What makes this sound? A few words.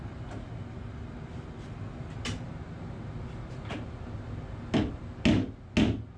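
hammer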